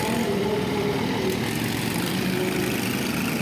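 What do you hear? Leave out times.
Several small riding-mower engines running together in a steady, loud din, with voices mixed in.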